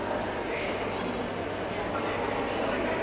Background Sound, Sage Gateshead - 10:15PM
Some background ambience I recorded after a performance of Pierrot Lunaire at the Sage Gateshead. Enjoy :)